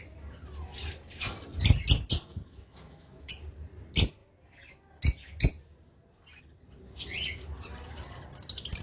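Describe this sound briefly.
Caged lovebirds chirping and screeching in short, shrill bouts of rapid calls.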